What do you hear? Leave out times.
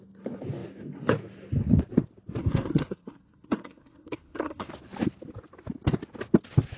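A cardboard box holding a new ATV/UTV axle being opened and unpacked: irregular knocks, scrapes and cardboard rubbing.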